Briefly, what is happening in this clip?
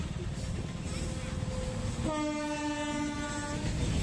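Indian Railways electric locomotive hauling freight wagons past at close range: a steady loud rumble of the train on the rails begins abruptly after a quiet opening.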